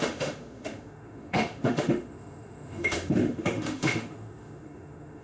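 Knocks and clatter of kitchen items being handled and set down at a kitchen sink, in three short clusters of sharp hits.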